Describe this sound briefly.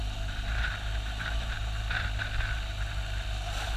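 BMW R1200GS boxer-twin engine running at a steady pace while riding a gravel road, mixed with wind and road noise. Frequent short knocks come from the rough surface.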